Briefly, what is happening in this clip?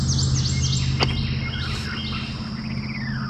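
Creekside ambience: insects keep up a high, steady buzzing drone over a steady low hum.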